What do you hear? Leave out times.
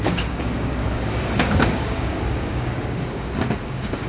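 Scattered sharp clicks and light metallic taps from hands and a screwdriver working at the terminal of a car air-conditioning compressor.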